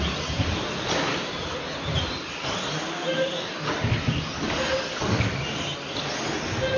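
Several 1/10 scale electric short course RC trucks racing: high motor and drivetrain whines rising and falling with the throttle, mixed with tyre noise and knocks from landings and contact. Short beeps come a few times.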